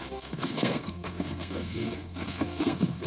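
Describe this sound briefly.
Hands opening and handling a cardboard fireworks box: cardboard flaps scraping and rustling, with many irregular sharp taps and knocks.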